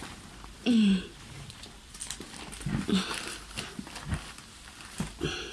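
Soft rustling and handling noises as clothes are handled, with scattered light knocks. A short hummed voice sound falls in pitch about a second in.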